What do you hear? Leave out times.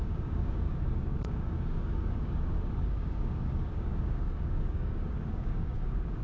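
1999 Honda HR-V with the 1.6-litre D16A engine and CVT on the move: a steady low engine and road rumble.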